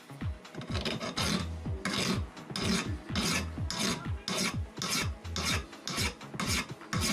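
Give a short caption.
Hand file rasping back and forth over a metal part clamped in a bench vise.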